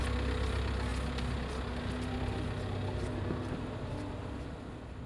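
A steady low mechanical hum under a haze of background noise, with a few faint clicks, fading out near the end.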